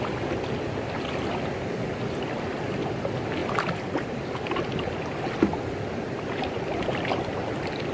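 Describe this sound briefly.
A shallow rocky stream flowing steadily, with scattered small splashes from wading through it and handling a cast net.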